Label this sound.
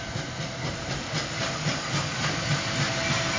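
train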